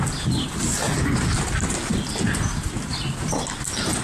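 Hoofbeats of a horse trotting on sand footing: dull, muffled thuds in an uneven rhythm, a few a second.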